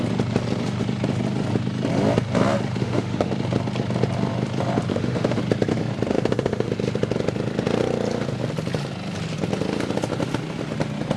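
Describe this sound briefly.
GasGas two-stroke trials motorcycle engine running and being blipped as the bike climbs over rocks, with scattered knocks and clatter.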